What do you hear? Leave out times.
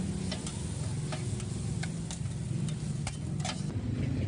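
Pork sisig sizzling on a steel flat-top griddle while metal scrapers clack and scrape against the plate as the meat is chopped and stirred.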